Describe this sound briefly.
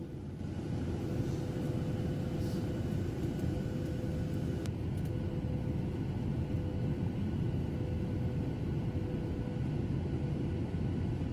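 Steady cabin noise of a Boeing 737 airliner descending on approach to landing, heard inside the cabin by the wing.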